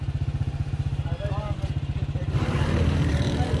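A small motorcycle engine idling with a steady fast putter, growing louder and noisier about two and a half seconds in.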